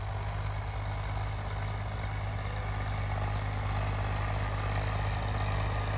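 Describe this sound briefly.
Swaraj 855 tractor's three-cylinder diesel engine running steadily under load as it hauls a fully loaded 14x7 trolley.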